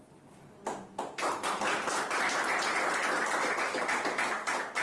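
Small audience applauding: a few separate claps about a second in, quickly building into steady applause.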